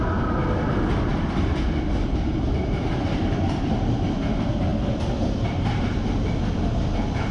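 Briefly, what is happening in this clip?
Steady rumble and clatter of a vehicle running on rails, with a fine rattle throughout.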